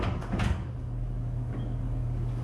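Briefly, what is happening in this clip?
A door knocking and rattling as it is pushed with a long pole.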